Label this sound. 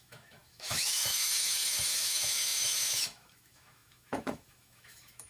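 cordless drill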